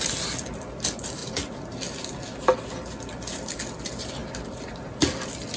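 Hands softly rustling and handling a glittery ribbon while tying a bow, with two sharp little clicks, about two seconds in and just before the end.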